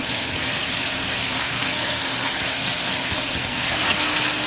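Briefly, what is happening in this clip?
Upholstery extractor's hand tool drawn across a cloth car seat: the steady suction rush of the extractor's vacuum, with the tool's head rubbing over the fabric.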